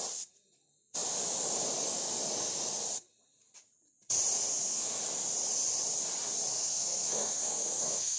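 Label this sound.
spray can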